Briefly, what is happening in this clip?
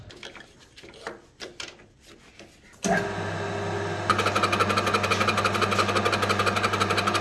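Scattered knocks and cracks of bark being split off a wooden stick.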